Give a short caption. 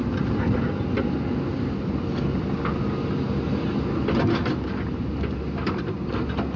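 JCB backhoe loader's diesel engine running steadily under load as the rear backhoe digs, with repeated clanks and knocks of the steel bucket striking and scraping rocky soil and stones.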